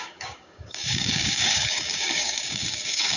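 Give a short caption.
Stick welding arc burning on a steel pipe joint.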